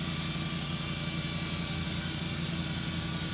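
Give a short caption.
A few sharp knocks of a mallet driving stacked boards into line on a sawmill bed.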